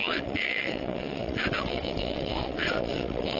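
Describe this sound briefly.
A person walking across a suspended bridge of wooden boards on steel cables.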